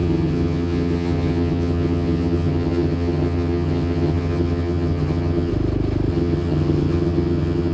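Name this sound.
ATV engine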